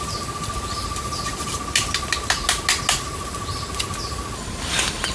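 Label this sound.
insect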